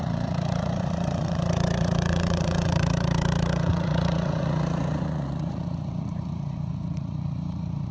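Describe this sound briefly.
A walk-behind gasoline snowblower's engine runs steadily and grows louder as it comes closer.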